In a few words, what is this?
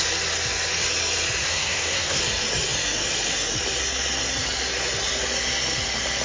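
tap water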